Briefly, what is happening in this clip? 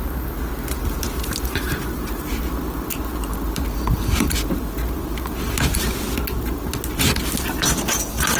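Craft knife scoring and cutting a small door out of a thin white sheet against a steel rule on a cutting mat: scattered sharp clicks and light scrapes.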